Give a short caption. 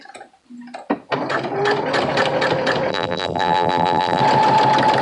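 Electric household sewing machine with a zipper foot stitching a zipper into thick pant fabric: three runs of rapid needle strokes.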